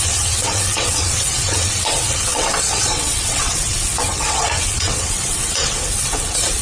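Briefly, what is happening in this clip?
Onion-tomato masala with ground spices sizzling in oil in a pressure cooker pot, stirred with a steel spoon that scrapes and taps against the pot at irregular moments.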